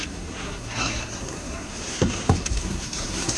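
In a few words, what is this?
fish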